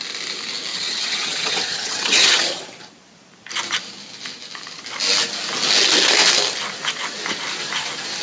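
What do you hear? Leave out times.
Scalextric slot car running around a plastic track: its small electric motor and gears whirring, swelling louder a few times as the car passes close.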